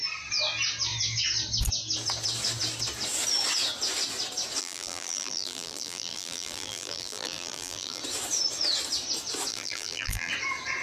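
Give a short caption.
Many small birds chirping continuously, with quick repeated downward-sweeping chirps.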